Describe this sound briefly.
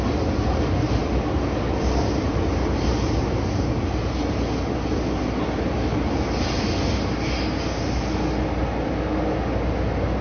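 MTR Island Line M-Train running underground, heard from inside the car: a steady loud rumble of wheels on rail.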